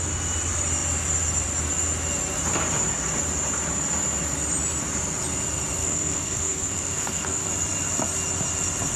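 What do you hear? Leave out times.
Diesel engine of a Caterpillar hydraulic excavator running steadily as it digs and loads dirt into a dump truck.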